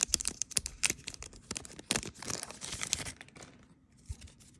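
A One Piece Card Game OP-07 booster pack's wrapper being torn open and crinkled: a quick run of crackles, then a longer tearing rustle that stops about three and a half seconds in.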